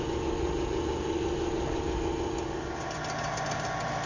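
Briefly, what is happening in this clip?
Steady low background hum.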